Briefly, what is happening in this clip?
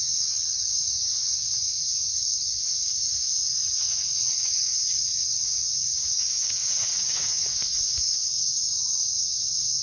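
Steady, high-pitched insect drone from a chorus of insects, holding unbroken at one level.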